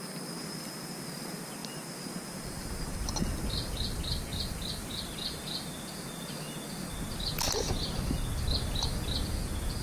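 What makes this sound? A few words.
insects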